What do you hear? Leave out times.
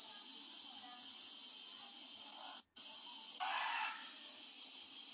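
Steady high-pitched hiss of background ambience.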